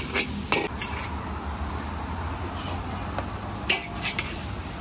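Metal spatula clanking and scraping in a wok while noodles are stir-fried. There are a few sharp clanks near the start and two louder ones about a second apart near the end, over a steady low rumble.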